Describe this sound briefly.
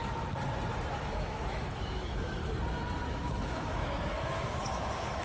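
Volleyball rally inside an air-supported dome: the ball struck and thumping a few times, with players calling out and short shoe squeaks on the court.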